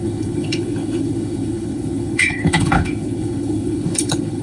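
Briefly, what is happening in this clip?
Glass seasoning bottles clinking as they are handled and set down.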